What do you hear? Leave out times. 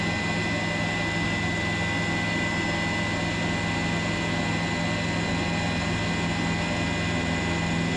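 A steady, unbroken hum with several thin steady tones above it.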